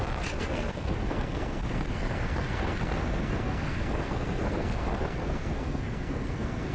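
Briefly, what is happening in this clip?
Steady rush of wind on the microphone of a moving motorcycle, over road and vehicle noise.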